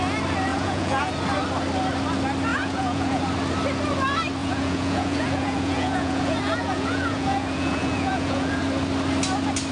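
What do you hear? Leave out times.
Fairground thrill ride running: a steady low machine hum under many riders screaming and shouting, the cries rising and falling throughout.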